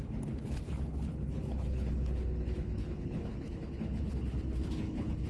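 A low steady rumble with a faint hum that slowly sinks in pitch. Over it come light rustles and clicks of paper-wrapped first-aid packets being fingered inside a zippered pouch.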